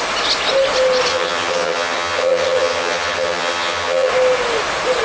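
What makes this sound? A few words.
bird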